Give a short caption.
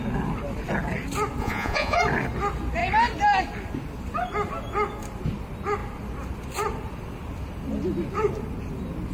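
A dog barking now and then over people's voices.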